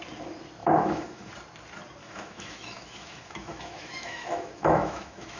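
Two harsh calls from a maracanã parrot, about four seconds apart, over faint squelching of cake batter being mixed by hand in a glass bowl.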